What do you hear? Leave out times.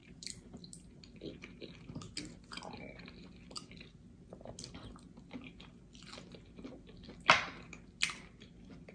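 Close-miked eating of fufu and ogbono soup: wet chewing, lip smacks and sticky mouth sounds coming irregularly.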